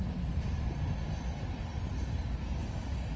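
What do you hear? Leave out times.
Cars of a Union Pacific manifest freight train rolling past in a steady, continuous rumble of steel wheels on rail, with faint high wheel squeal now and then.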